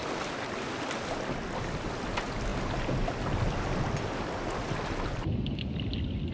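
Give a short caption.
Steady rushing noise of sea water and wind at the surface.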